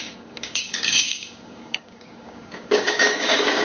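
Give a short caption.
Peanut M&M's rattling and clinking as they are scooped with a quarter-cup measure and poured into a glass jar of peanuts.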